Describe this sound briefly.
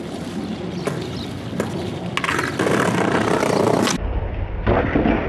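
Skateboard wheels rolling on pavement, broken by several sharp clacks of the board popping and landing.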